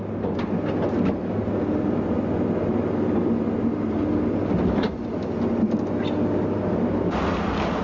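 A heavy construction machine's engine running with a steady low hum while it pries up broken pavement slabs, with a few sharp knocks. A broader rushing noise joins near the end.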